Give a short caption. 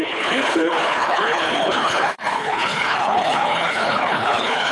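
Football crowd in the stands: a babble of many spectators' voices talking and calling out, with brief breaks where the game footage cuts.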